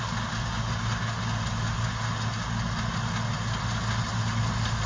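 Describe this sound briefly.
Laverda M304 combine harvester running steadily with its engine and threshing machinery working while it cuts wheat.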